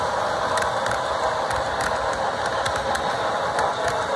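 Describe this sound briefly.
HO scale model steam locomotive running along the track: a steady whir from its electric motor and gearing, with scattered light clicks.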